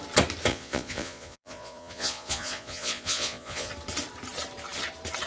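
A fork stirring peanut butter cookie dough in a bowl, a quick, irregular run of scraping taps against the bowl.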